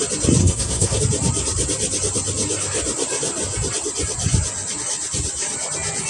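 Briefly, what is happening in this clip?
Coloured pencil scratching over drawing paper in repeated, irregular shading strokes.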